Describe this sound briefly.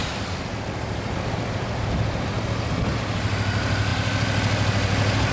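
Honda VFR750F's gear-driven-cam V4 engine idling steadily.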